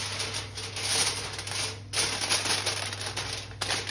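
Aluminium foil crinkling and rustling as it is spread over a pot and pressed down around the rim by hand, sealing the pot for dum cooking. It comes in bursts, with short breaks about two seconds in and near the end, over a steady low hum.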